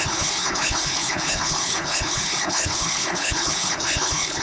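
Old Mitsubishi diesel tractor engine cranking on its starter motor without firing, a steady rhythmic chug that repeats about every 0.7 s. The engine won't catch, which the owner puts down to low compression from piston rings stuck after long sitting.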